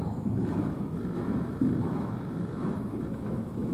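Hoofbeats of a horse cantering on the sand footing of an indoor arena, dull low thuds in a steady rhythm.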